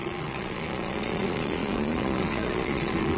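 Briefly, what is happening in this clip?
Forklift engine running.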